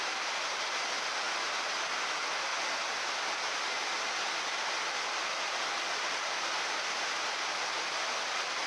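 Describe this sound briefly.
Steady rush of air noise on a Boeing 787-9 flight deck in the climb, a smooth hiss with a faint high steady tone running through it.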